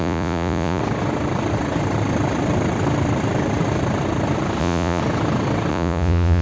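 Helicopter rotor and engine noise heard from aboard the aircraft: a dense steady roar with a rapid, even chop. The low rumble grows louder near the end.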